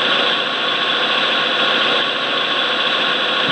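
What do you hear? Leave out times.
Steady mechanical whirring of radio-controlled model construction machines and a model timber truck working, with a thin high whine above it.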